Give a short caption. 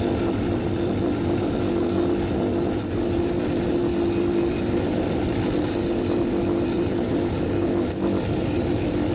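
Bench grinder motor running at a steady speed with a constant hum, its spinning wheel working small steel scooter parts (a threaded rod and nuts) held against it.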